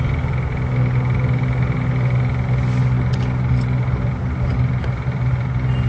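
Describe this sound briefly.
Steady low mechanical hum.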